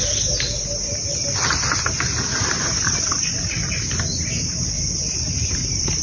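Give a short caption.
Steady high-pitched buzzing of insects, like crickets, in the forest.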